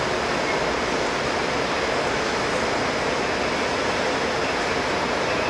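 A steady, even rushing noise that does not change, with no separate knocks or tones.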